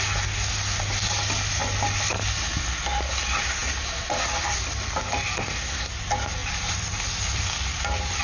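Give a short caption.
Raw chicken and potato pieces sizzling in a hot, dry kadhai with no oil while a metal spoon stirs them: a steady hiss with scattered scrapes and taps of the spoon against the pan.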